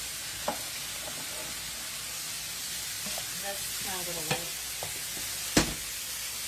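Shrimp frying in a pan with a steady sizzle, stirred with a utensil that clacks against the pan now and then. The loudest clack comes about five and a half seconds in.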